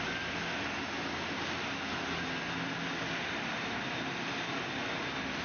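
Steady engine noise from a transit bus and a pickup truck moving off through the busway tunnel, with a low hum throughout.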